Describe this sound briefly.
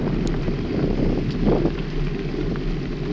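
Wind buffeting the handlebar-mounted microphone over a steady low rumble of bicycle tyres rolling on a gravel trail, with scattered short clicks and rattles from the bike and the path.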